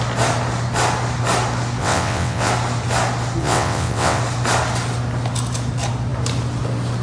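CPR training manikin's chest being pushed down in compressions, a soft noisy stroke about twice a second, the rate taught for CPR. The strokes stop about five seconds in, and a few light clicks follow as the manikin's head is handled. A steady low hum lies under it throughout.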